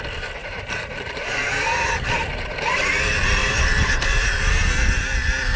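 KTM Freeride E electric dirt bike's motor whining under throttle, its pitch gliding up and down with the throttle, over a heavy wind rumble on the helmet camera. The whine gets louder about two and a half seconds in as the bike is pulled up into a wheelie.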